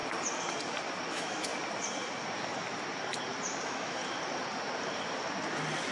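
Outdoor ambience: a steady, even hiss with a few faint scattered clicks and short high chirps.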